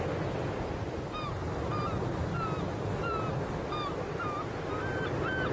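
Birds giving short, clipped calls, one to two a second, growing more frequent with several overlapping near the end, over a steady low background noise.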